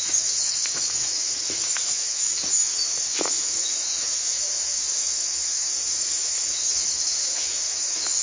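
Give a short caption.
Steady high-pitched chorus of forest insects, with scattered footsteps on a leaf-covered dirt path.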